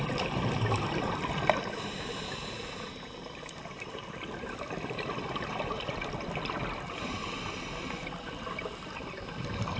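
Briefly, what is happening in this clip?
Underwater sound on a scuba dive.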